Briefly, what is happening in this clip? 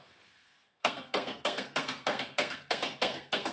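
Palms patting a ball of jowar (sorghum) flour dough flat into a roti on the kitchen counter.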